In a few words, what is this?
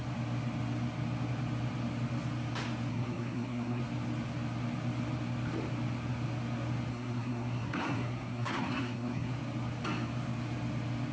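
frying fish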